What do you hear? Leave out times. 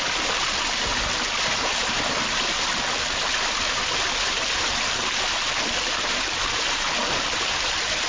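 Steady rush of water pouring from an outdoor shower, an even hiss that doesn't let up.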